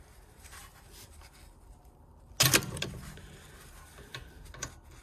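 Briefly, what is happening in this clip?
A torque wrench and socket tightening a rear brake caliper bolt to 35 Nm, with scattered metal clicks and clinks.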